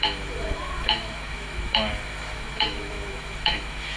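Metronome ticking steadily at about 70 beats a minute, five sharp clicks, as the beat for a 3/4 rhythm-reading exercise. A faint voice is heard between the ticks.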